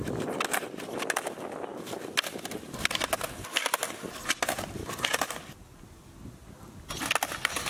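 Skateboard rolling on street asphalt, with repeated sharp clacks of the deck and wheels striking the pavement during ollie attempts. Near the end the board shoots out from under the rider.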